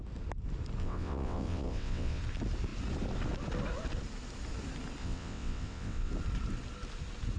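Wind rushing over a small body-worn camera microphone during a mountain-bike trail descent, with a few sharp knocks from the rough trail. The rushing is steady, and there is a brief dropout right at the start.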